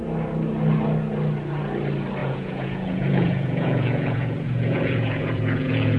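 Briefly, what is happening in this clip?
Supermarine Spitfire's Rolls-Royce Merlin V12 engine running in flight, a steady low engine note that shifts slowly in pitch and swells louder as the aircraft passes close.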